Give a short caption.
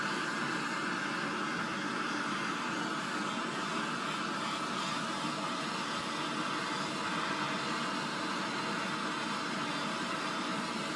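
Handheld gas blowtorch burning with a steady hiss, its flame on the pot of a mercury retort, heating gold-mercury amalgam to drive the mercury off.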